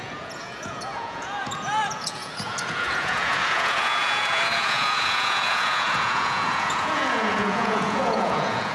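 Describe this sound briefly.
Gymnasium basketball game: crowd noise and voices, with sneakers squeaking on the hardwood court and a ball bouncing.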